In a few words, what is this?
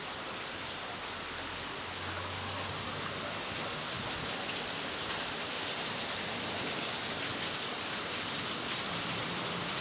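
rain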